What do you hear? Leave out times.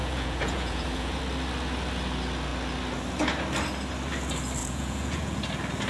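Hydraulic excavator's diesel engine running steadily under load as it digs, with repeated clanks and knocks from the bucket striking mud and stones.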